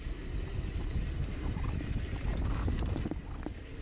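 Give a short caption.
Mountain bike riding fast down a dry, bumpy dirt trail: steady wind noise on the microphone over tyres rolling on dirt and gravel, with frequent rattles and knocks from the bike over bumps.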